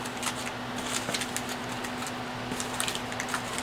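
Light, irregular clicking and crinkling of a clear plastic bag of model-kit parts being handled over a cardboard kit box.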